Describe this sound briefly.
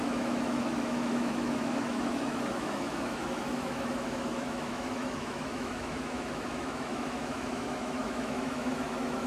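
Steady whir of blowers and dehumidifiers running to dry out a flood-soaked building, with a constant low hum under the rushing air.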